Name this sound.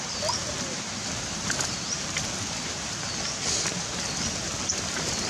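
songbirds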